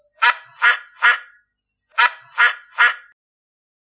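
Duck quacking: two runs of three short quacks, with a pause of about a second between them.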